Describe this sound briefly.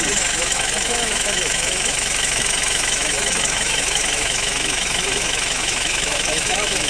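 An engine idling steadily, with indistinct voices talking underneath.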